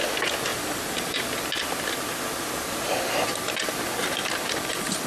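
Scattered light clicks and small taps of engine parts and bolts being handled and fitted by hand in an engine bay, with a few sharper clicks about one and a half seconds in and again around three and a half seconds in.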